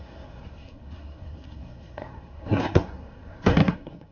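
Clothes rustling in a plastic storage tote, then the tote's plastic lid being put on: two sharp plastic clacks a little past halfway and a louder clunk near the end.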